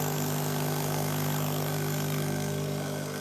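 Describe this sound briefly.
Breville Dual Boiler's vibratory pump buzzing steadily as it pushes water through a pressure-testing portafilter during a shot.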